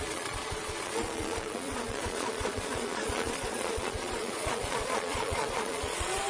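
OTTO high-performance commercial blender switched on and running, its motor whirring as the blades crush ice with chilled Pepsi into a slush; it cuts off near the end.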